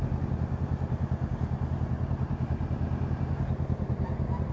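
Kawasaki naked motorcycle engine idling with a fast, even pulse.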